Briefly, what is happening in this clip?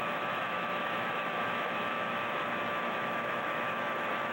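Propane gas burner hissing steadily as the gas flows.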